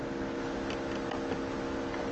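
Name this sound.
clicks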